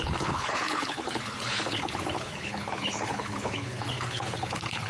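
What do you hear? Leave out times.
Ducklings paddling and dabbling in a shallow plastic basin of water: constant small splashes and bill clicks with a few short high peeps, over a steady low hum.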